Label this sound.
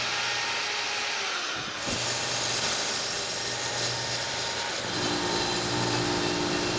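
track saw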